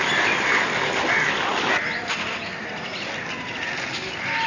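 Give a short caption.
Birds calling repeatedly over a steady rush of falling water.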